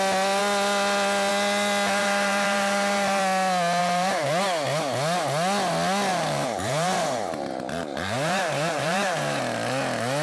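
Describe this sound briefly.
Two-stroke chainsaw with a freshly sharpened chain cutting wood at full throttle.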